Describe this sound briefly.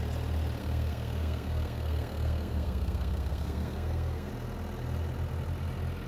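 Heavy diesel engine of earthmoving machinery running with a deep, steady hum.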